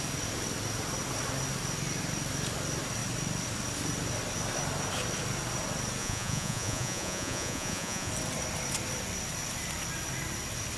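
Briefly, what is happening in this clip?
Steady high-pitched insect buzzing over a continuous low rumble, with a few faint clicks.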